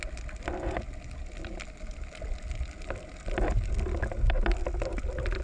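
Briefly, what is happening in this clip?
Muffled underwater water noise picked up through a submerged camera housing: a steady low rumble of moving water with scattered small clicks and crackles.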